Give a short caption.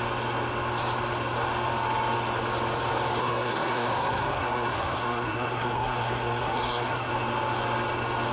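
Skew chisel cutting a black acrylic pen blank spinning on a wood lathe: a steady shaving hiss that thins out for a moment in several short gaps between passes, over the lathe's steady motor hum.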